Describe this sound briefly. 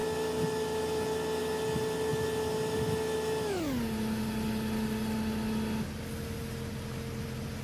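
Engine-driven onboard air compressor, a converted automotive AC compressor, running steadily with a whine while it fills a large tire.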